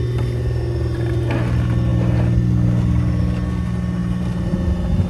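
Axial SCX6 RC rock crawler's electric motor and geared drivetrain giving a low, steady whine as it crawls slowly over rock, with a few faint clicks.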